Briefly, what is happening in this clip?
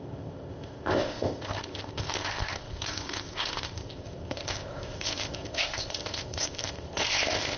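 Foil trading-card pack wrappers crinkling and tearing in irregular bursts as packs are handled and one is ripped open.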